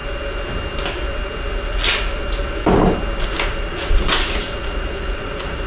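Duct tape being pulled off the roll and torn off by hand: a few short rips, the loudest about two and a half seconds in.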